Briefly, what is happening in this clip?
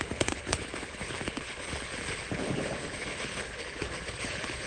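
A Jumping Jelly Beans consumer firework fountain burning.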